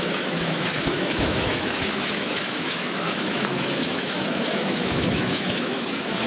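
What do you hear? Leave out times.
Many feet walking over a floor covered in broken white ceramic shards: a dense, steady crackle and clink of shards shifting and grinding underfoot.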